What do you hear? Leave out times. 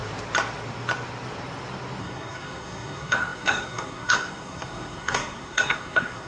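A spatula clinking and scraping against a small ceramic bowl as tomato paste is knocked out of it into the wok.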